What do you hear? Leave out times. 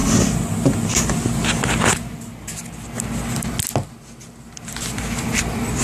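Close handling noise: rustling and several sharp clicks and taps, over a steady low hum.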